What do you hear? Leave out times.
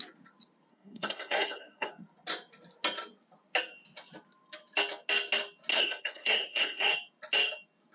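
Sharp metallic clicks and clinks of hand tools working on a steel beam.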